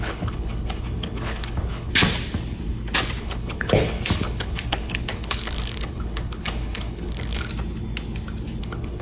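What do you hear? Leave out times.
Scattered light metallic clicks and taps.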